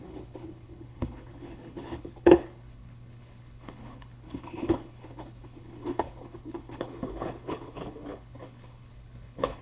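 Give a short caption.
Scattered clicks and light metallic clinks of a screwdriver and loose screws being handled, with a few sharper knocks.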